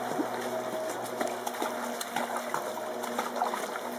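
Water splashing in an inflatable paddling pool as a puppy paddles through it: irregular small splashes and sloshes over a steady low hum.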